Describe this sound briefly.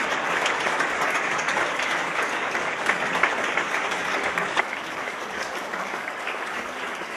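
Audience applauding.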